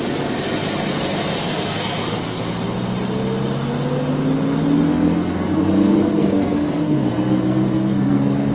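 Car engine and tyre noise heard inside the cabin of a moving car. The engine's pitch rises steadily as it speeds up, then drops once near the end.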